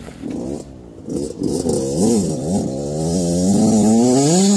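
Dirt bike engine revving up and down through the gears, growing steadily louder as it approaches.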